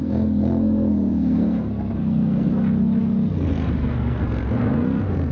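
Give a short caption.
Quad bike (ATV) engine running under way in sand, its revs rising and falling with the throttle.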